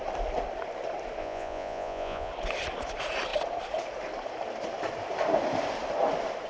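Shallow stream water running over rocks, a steady rushing, with splashing steps through the water about two to three seconds in.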